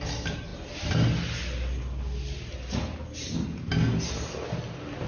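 Eating by hand from steel plates: close chewing and smacking mixed with fingers squishing rice against the plates, coming in irregular bursts with a few sharper knocks.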